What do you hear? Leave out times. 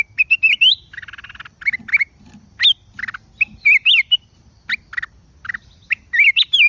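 Black-crested bulbul calling.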